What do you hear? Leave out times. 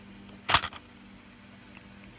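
Small screwdriver clicking and tapping against a screw and the plastic shell of a VHS cassette as the screw is driven in: scattered sharp clicks.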